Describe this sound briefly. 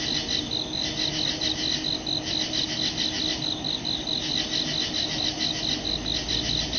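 Crickets and other insects calling in a steady, rapid high trill.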